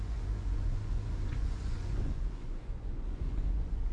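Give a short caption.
In-cabin rumble of a Subaru Forester e-BOXER hybrid crawling along a rutted dirt track: a steady low rumble of tyres and suspension on the rough surface.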